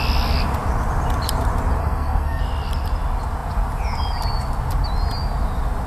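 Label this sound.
bird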